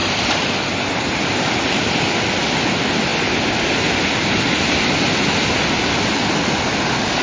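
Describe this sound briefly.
Gulf of Mexico surf: small waves breaking and washing up a sandy beach in a steady rush.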